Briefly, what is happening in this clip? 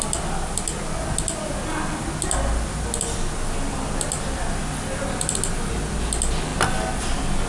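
Computer mouse button clicking irregularly, about a dozen sharp clicks, several in quick pairs, over a low steady hum.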